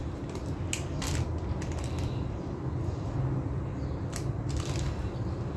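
Silicone spatula spreading and pressing a sticky layer of sliced almonds in honey caramel over a cake: soft scrapes and a few scattered light clicks and crunches of the almond flakes, over a low steady hum.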